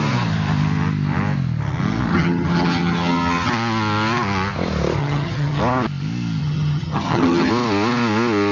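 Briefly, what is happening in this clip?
Yamaha four-stroke motocross bikes being ridden hard, revving up through the gears and dropping off the throttle again and again as they pass. The engine pitch climbs and falls over and over.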